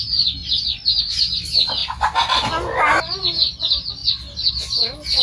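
Birds chirping in quick, repeated high notes, typical of chickens and their chicks, with a louder call about two seconds in.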